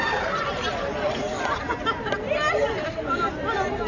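Group chatter: several young women footballers talking and calling out over one another.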